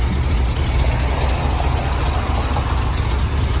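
1974 Ford F250 pickup's engine idling with a steady, even low rumble.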